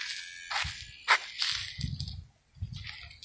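Footsteps and handheld camera handling noise: irregular soft thumps with a few short clicks and rustles, from someone walking.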